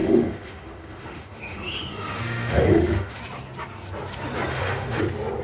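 Dogs barking while they play: a loud bark right at the start, another about two and a half seconds in, and a softer one about four and a half seconds in.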